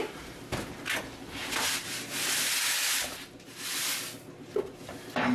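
Dry Rice Krispies cereal poured from its box into a pot of melted marshmallows: a dry rushing rustle, loudest about two to three seconds in, with a few short sharp clicks.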